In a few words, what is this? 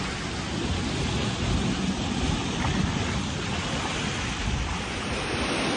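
ocean waves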